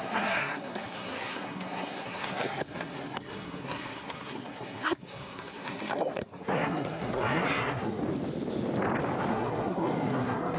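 Wind buffeting the microphone over choppy seawater, a steady rushing noise that drops out briefly twice around the middle and then comes back louder.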